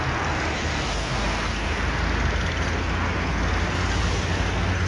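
Steady outdoor traffic noise, with a low engine hum that grows louder near the end.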